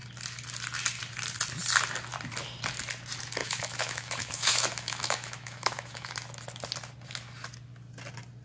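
Foil Pokémon booster pack wrapper crinkling and tearing as it is torn open by hand, a dense crackle that thins out near the end.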